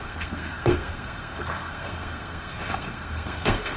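Two sharp knocks, about a second in and near the end, as ceiling fan blade parts are handled and fitted together, over a steady low hum.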